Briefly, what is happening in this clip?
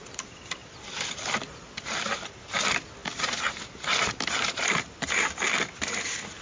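Hands handling a plastic basket, string and sticks on sandy ground: a run of short rustles, scrapes and clicks.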